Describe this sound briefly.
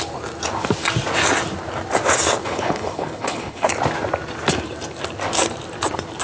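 Close-miked eating: wet chewing, smacking and mouth clicks of a man eating rice and chicken and fish curry by hand. Fingers squish and mix the rice and curry on the plate between mouthfuls.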